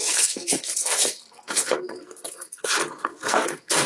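Irregular rustling, scraping and short knocks of handling: a small solar panel being set on a tractor canopy roof and its cord pulled out.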